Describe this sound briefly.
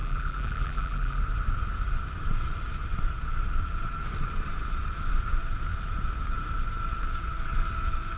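Wind buffeting the action camera's microphone and a mountain bike's tyres rolling on asphalt during a fast road descent, with a steady high hum throughout and a fainter tone slowly climbing in pitch.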